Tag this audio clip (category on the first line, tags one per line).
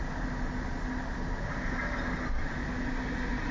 Soundscapes > Nature
data-to-sound
phenological-recording
alice-holt-forest
natural-soundscape
soundscape
weather-data
Dendrophone
sound-installation
artistic-intervention
nature
field-recording
modified-soundscape
raspberry-pi